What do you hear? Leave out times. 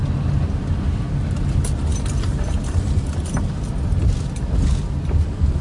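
Car in-cabin driving noise.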